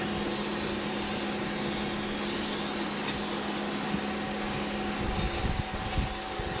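A steady engine hum runs throughout, with several dull low thumps in the last couple of seconds as a long iron digging bar is worked into stony ground.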